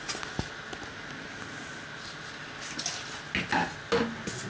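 Handling noises as a sheet of glass and a plastic bottle are moved about during cleaning: a few light clicks, then three louder knocks and scrapes in the second half. A faint steady high hum runs underneath.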